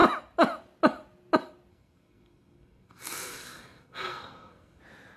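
A person gasping and panting in bed, as on waking from a dream: four short, sharp gasps with a falling voiced edge in the first two seconds, then a long heavy breath out about three seconds in and softer breaths after.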